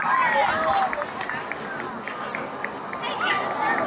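High voices of several girls talking and calling out, loudest in the first second and then fading to fainter chatter, with scattered light clicks.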